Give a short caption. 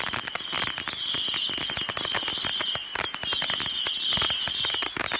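Whistling fireworks going off.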